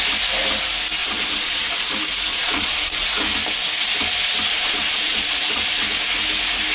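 Spice paste sizzling in oil in a metal kadai, the ground masala being fried (kasha) with powdered spices while a metal spatula stirs and scrapes through it. Two sharp clicks of the spatula against the pan, about one and three seconds in.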